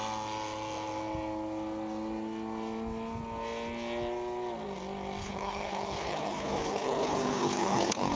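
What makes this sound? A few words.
airplane engine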